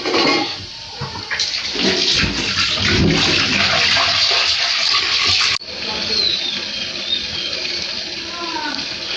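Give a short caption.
Metal cooking pots being handled on a gas stove to set up a steamer.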